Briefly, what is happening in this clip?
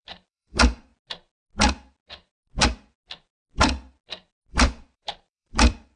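Clock ticking steadily.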